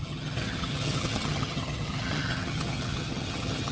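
Ground fountain firework spraying sparks: a steady hiss that sets in at the start, with small crackles through it.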